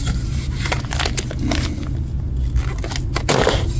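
Plastic bubble wrap crinkling and crackling in scattered bursts as a stainless-steel slip-on exhaust is unwrapped and handled, with one sharp knock about three and a half seconds in.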